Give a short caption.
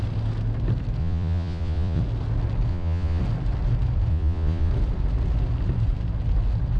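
Rain falling on a moving car, heard over a steady low rumble of road and engine noise, with many small drop impacts.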